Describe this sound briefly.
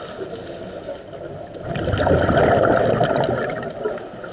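Scuba diver's exhaled breath bubbling out of the regulator, heard underwater.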